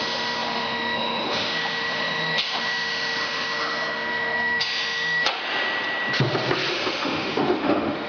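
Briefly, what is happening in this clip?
Continuous industrial machinery noise from a grinding-ball production line, a steady hiss with a thin high tone, changing abruptly several times.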